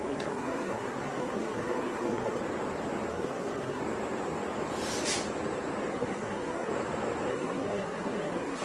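Steady, faint room noise, with two brief soft hisses, one about halfway through and one near the end.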